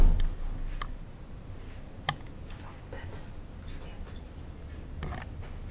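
Hands working cotton threads on a pinned macramé pillow: a low bump just after the start, then a few scattered, irregular soft clicks and rustles as the threads are knotted.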